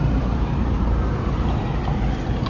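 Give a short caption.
Steady low rumble of motor traffic, with a faint engine hum and a few light clicks.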